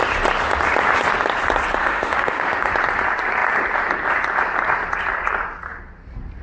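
Concert audience applauding, many hands clapping at once; the applause dies away about five and a half seconds in.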